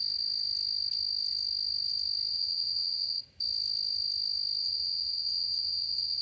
Soundscapes > Nature
Crickets at Night - Loud and isolated from noise
Crickets on the stoop at night and not much extraneous noise. The rattling sound is part of the sound of cricket wings. Zoom F3 with a pair of Clippy omnidirectional mics.
atmosphere, white-noise, soundscape, field-recording, background, background-sound, ambiance, crickets, atmospheric, ambient, country, ambience, noise, atmos, general-noise